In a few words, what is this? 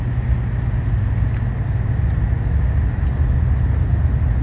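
engine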